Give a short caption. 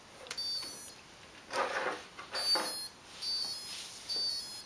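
Mystery 60A brushless speed controller beeping through its connected brushless motor after the battery is plugged in with the throttle at full.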